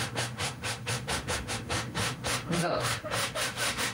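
Rapid, rhythmic scrubbing strokes of a painting tool on an oil-painted canvas, about eight a second, faint.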